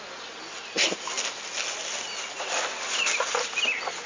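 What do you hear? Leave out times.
Short bird chirps, some sliding in pitch.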